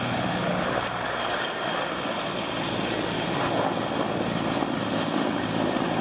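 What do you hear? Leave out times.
Mi-24 helicopters flying over, a loud steady drone of rotors and turbine engines.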